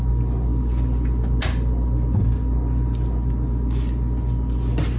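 A steady low hum, with a single sharp click about one and a half seconds in and a dull thump just after two seconds.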